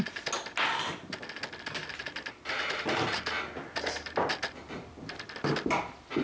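Irregular clicks, knocks and clatter of tools and objects being handled at a workbench, with a short rushing burst about a second in.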